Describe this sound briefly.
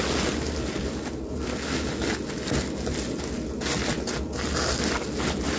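Crinkling and rustling of the foil outer jacket of an insulated flexible vent duct being handled and pressed by gloved hands, in irregular short bursts.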